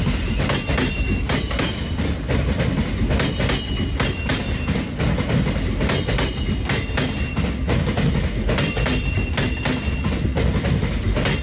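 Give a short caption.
Electric multiple-unit trains on the track.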